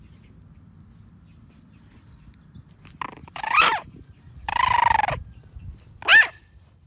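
A French bulldog puppy giving three high-pitched yips and howls: an arched yelp about three seconds in, a held howl under a second long around five seconds, and a short sharp yip near the end, the loudest of the three.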